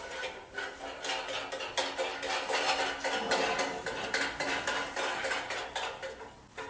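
Metal parts of a screen printing press clinking and rattling as a pallet is fitted onto its steel arm bracket: a dense run of small knocks and clatters, busiest in the middle.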